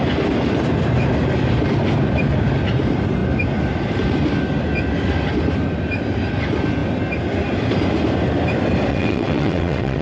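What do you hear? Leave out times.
Double-stack intermodal train of container well cars rolling past: a steady loud rumble of steel wheels on rail with rhythmic clickety-clack, and a faint thin high tone of wheel squeal above it.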